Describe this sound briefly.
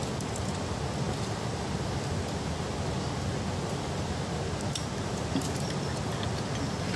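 Steady rushing hiss, with a few faint clinks of metal climbing gear racked on a harness.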